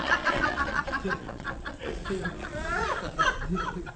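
Audience laughing and chuckling, in short repeated bursts, with some voices murmuring among the laughter.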